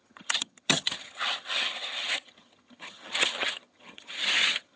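A cat scratching and tearing at the carpet with its claws: a series of harsh, scratchy bursts, each half a second to a second long, with a sharp knock about a second in.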